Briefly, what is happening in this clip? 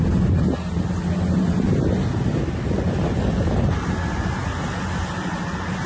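Boat engine running steadily underway, with a rushing noise of wind and water over it.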